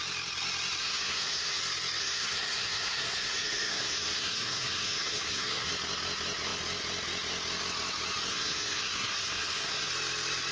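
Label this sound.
motorcycle engine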